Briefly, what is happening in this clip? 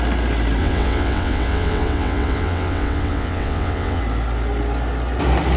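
D20P bulldozer's diesel engine running steadily under work, a deep engine drone with a steady low hum.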